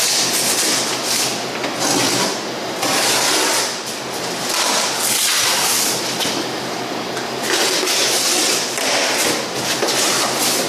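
Cardboard box being opened and its contents handled: continuous rustling and scraping of cardboard and packing, with a couple of sharp knocks, over a low steady hum.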